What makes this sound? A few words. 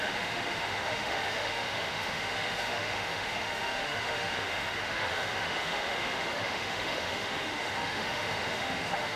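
freight train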